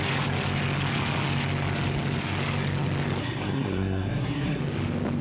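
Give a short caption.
Supermarine Walrus amphibian's Bristol Pegasus radial engine and propeller running steadily at high power: a loud, even drone.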